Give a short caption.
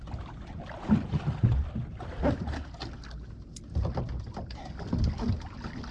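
Water sloshing and splashing against a small plywood boat's hull, with irregular heavy knocks and bumps as a swimmer hauls himself over the side into the rocking boat.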